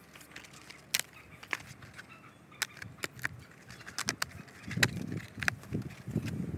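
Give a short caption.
An old piece of dead bark being tapped and broken apart by hand.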